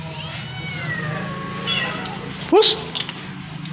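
Stray kittens meowing. Faint, drawn-out mews fall in pitch through the first two seconds, then one loud, short meow rises in pitch close to the microphone near three seconds in.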